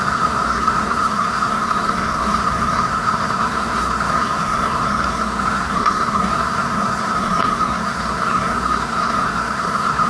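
Steady background hum and hiss of room noise, with two short clicks about five and a half and seven and a half seconds in.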